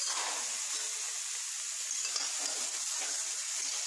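Mixed vegetables sizzling steadily as they fry in mustard oil in a kadai, with a spatula stirring and scraping through them.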